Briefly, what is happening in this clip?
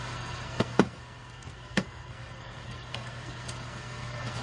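A small engine running steadily, powering hydraulic rescue tools, with scattered sharp clicks and knocks as the tool works on a wrecked minivan's sliding door.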